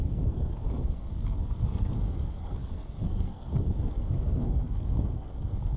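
Wind buffeting the microphone of a handlebar-mounted camera on a bicycle moving along a gravel road: a loud, low rumble that swells and dips in gusts, with brief lulls about two and a half seconds in and again near the end.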